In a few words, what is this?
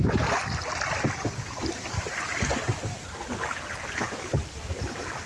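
boat paddle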